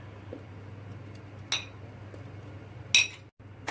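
Two sharp, ringing clinks of a glass plate against a plastic blender jar as strawberries are tipped in, about a second and a half apart, over a steady low hum.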